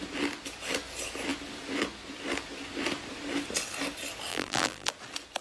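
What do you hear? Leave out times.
Hard, frost-crusted ice being chewed with the mouth closed.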